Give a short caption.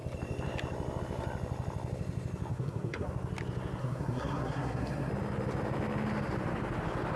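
Bell 212 helicopter flying over, its two-bladed main rotor beating out a rapid, steady blade slap.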